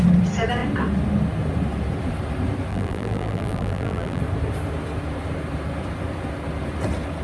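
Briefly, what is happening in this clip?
Solaris Urbino 15 III city bus driving, heard from inside near the front: steady engine and road noise.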